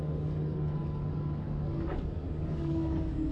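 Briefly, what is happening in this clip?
Excavator's diesel engine running under load, its hydraulic whine cutting in and out and shifting pitch as the boom and bucket spread fill.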